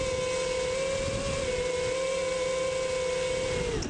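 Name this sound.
tone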